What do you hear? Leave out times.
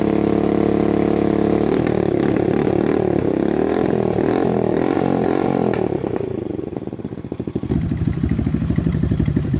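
Kymco motorcycle engine running through a homemade exhaust muffler made from an empty refrigerant can.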